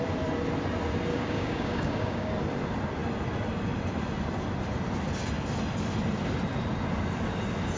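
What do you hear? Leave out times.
Double-stack container cars rolling past on a curve, their steel wheels squealing against the rails over a steady rumble.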